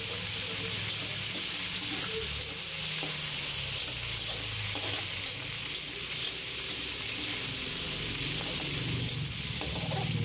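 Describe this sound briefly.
Diced pork going into hot cooking oil in a wok.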